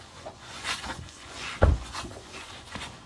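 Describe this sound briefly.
Soft rubbing and rustling of hands, skin and fabric as a baby is moved about on a padded changing mat.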